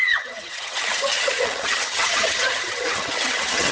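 Pool water splashing continuously as several people wade fast through a small above-ground pool, with many short splashes. A high shout rings out at the very start, and voices come and go over the water.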